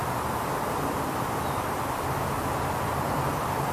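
A motor running steadily with a low hum that shifts up in pitch a little after two seconds in, over outdoor background noise.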